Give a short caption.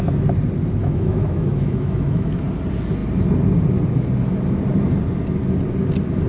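Steady engine and road rumble heard inside the cabin of a Honda Civic being driven.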